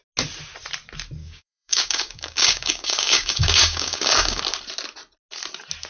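Foil trading-card pack wrapper being torn open and crinkled in gloved hands: a run of crinkling and tearing noises, loudest around the middle, with a few small rustles near the end.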